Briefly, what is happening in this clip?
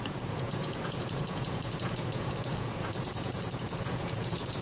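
A few sharp taps.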